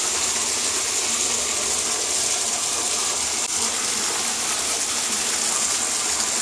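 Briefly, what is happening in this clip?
Water running steadily into a bathtub, an even rushing noise that does not change.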